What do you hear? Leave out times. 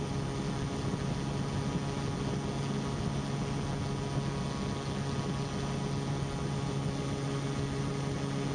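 Quicksilver MX ultralight's engine running steadily in level flight, an unchanging drone heard over a constant rush of air.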